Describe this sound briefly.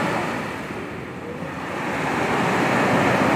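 Small waves breaking and washing up a sand beach.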